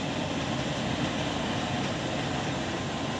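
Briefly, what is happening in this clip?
Converted e-rickshaw electric motor spinning a belt-driven pulley and large flywheel, running at steady speed: an even mechanical whir with a faint steady whine in it.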